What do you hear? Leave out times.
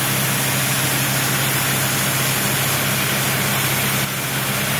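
Several engine-driven dewatering pumps running together: a loud, steady engine drone with a constant low hum underneath.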